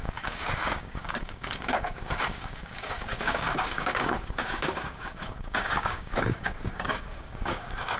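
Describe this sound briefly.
Shovels scraping and scooping gritty volcanic sand and stones. Sand and gravel rattle through a hand-held wire sieve into a wheelbarrow, with scattered clicks of stones.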